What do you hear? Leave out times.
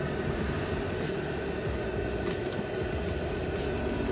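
Batagor deep-frying in a wok of hot oil, bubbling and sizzling steadily over a low rumble, the pieces nearly cooked.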